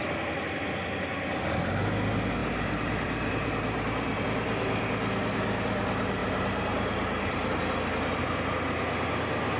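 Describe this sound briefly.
John Deere farm tractor engine running steadily.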